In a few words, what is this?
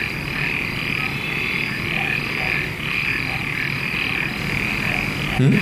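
frogs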